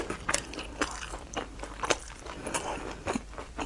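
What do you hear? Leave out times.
Close-miked mouth sounds of a person eating a filled flatbread wrap and spicy stew: a steady run of chewing with crunches and small mouth clicks, and several louder bites scattered through.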